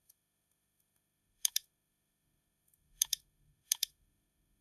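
Computer mouse button clicking three times, each click a sharp press-and-release pair: about one and a half seconds in, a little after three seconds, and at about four seconds. A very faint tick sounds near the start.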